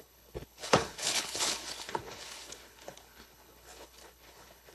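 A sharp knock about a second in, then tissue paper crinkling for a second or two as it is pulled out from inside a sneaker, with fainter rustling after.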